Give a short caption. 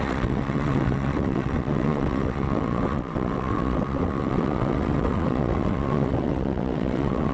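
BMW G 310 GS single-cylinder motorcycle engine running on the move, under steady wind rush on the microphone. The engine note rises a little a couple of times as it pulls.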